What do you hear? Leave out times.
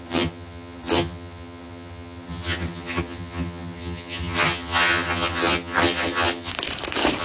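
Thick slime mixed with clay and floam beads being squeezed, stretched and pulled apart by hand: sticky crackles, pops and tearing sounds in irregular clusters, with a couple of short quiet pauses.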